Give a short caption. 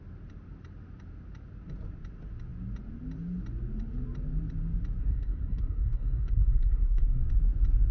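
A car's left turn signal ticking steadily inside the cabin of a Toyota Prius.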